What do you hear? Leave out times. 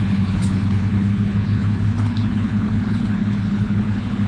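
Heavy diesel engine running steadily at one constant pitch, from the equipment at the site.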